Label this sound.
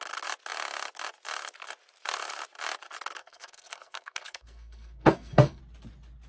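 rubbing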